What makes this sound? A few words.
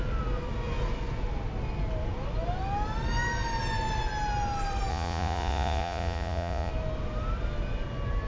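siren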